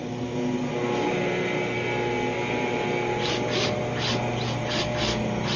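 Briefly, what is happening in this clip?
DeWalt cordless drill boring an 8 mm hole through a fibreglass kayak hull, widening a 5 mm pilot hole.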